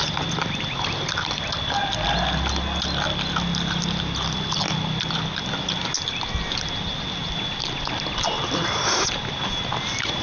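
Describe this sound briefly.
Close-up eating sounds: wet chewing, sucking and lip smacking on spicy chicken feet and meatballs, with many short irregular clicks and taps.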